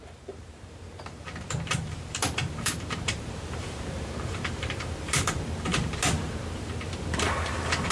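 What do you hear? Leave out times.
Mosin-Nagant bolt-action rifle being handled and its bolt worked: a scatter of sharp metallic clicks and clacks.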